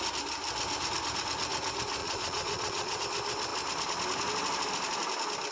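International Harvester 392 V8 running on gasoline poured into its carburetor, given a little throttle by hand, on one of its first starts after about 28 years sitting. Its steady rapid running cuts out suddenly right at the end.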